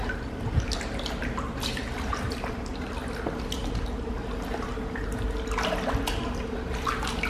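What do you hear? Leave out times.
Water sloshing and dripping in a plastic basin as a natural sharpening stone is scrubbed and dipped by hand.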